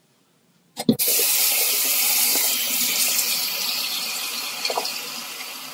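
Water running steadily from a tap, starting just after a couple of clicks about half a second in, and slowly getting quieter.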